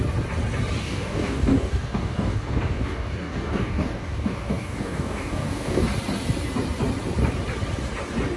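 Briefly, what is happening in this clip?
Tokyo Metro Tozai Line electric train running along elevated track, its wheels clattering over the rail joints.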